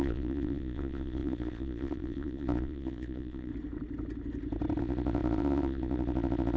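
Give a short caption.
Honda NC700's parallel-twin engine running at a low, steady pace while the motorcycle rolls over a loose gravel track, with stones clattering under the tyres.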